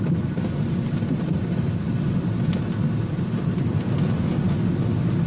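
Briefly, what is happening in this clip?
Steady low road and diesel engine rumble inside a Peugeot 406 HDi on the move, with a few short knocks from the front suspension: the rattle of worn anti-roll bar drop links.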